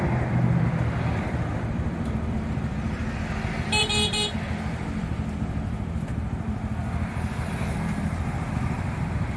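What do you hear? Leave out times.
Road traffic going past: a low engine hum that rises and falls as vehicles pass.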